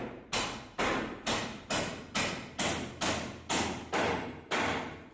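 Hammer driving nails into timber ceiling brandering overhead: eleven steady blows, about two a second, each ringing in the bare room.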